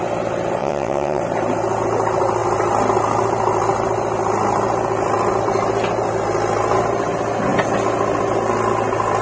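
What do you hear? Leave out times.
Diesel engines of a farm tractor and a JCB 3DX backhoe loader running.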